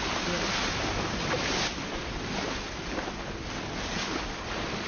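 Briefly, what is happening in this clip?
Wind buffeting the microphone over the rush of sea water past a moving boat, with a low steady engine hum underneath; the wind comes in repeated gusts.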